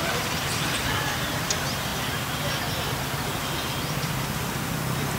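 Outdoor ambience on an open cricket ground: a steady low hum under a haze of background noise, with faint distant voices and a few short high chirps.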